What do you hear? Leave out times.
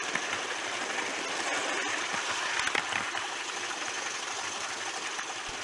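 Gauge One live-steam model locomotive and its coaches running on the track: a steady rushing, hissing noise.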